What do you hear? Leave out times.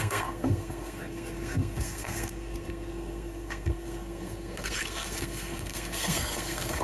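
Scattered clicks, taps and light rustles from a phone being handled at close range.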